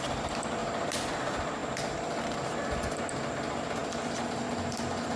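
Old newspaper strip being folded by hand: a few faint, crisp paper clicks and crinkles, the loudest about a second in, over a steady low hum.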